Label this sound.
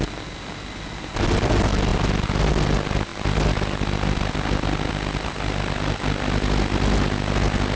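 quadcopter motors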